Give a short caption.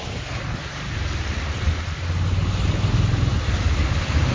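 Lake waves washing on the shore with wind buffeting the microphone.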